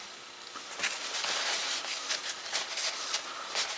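Paper towel crinkling and rustling as a steel chisel is wiped clean after stropping. The rustling starts about a second in and goes on in quick, uneven scrunches.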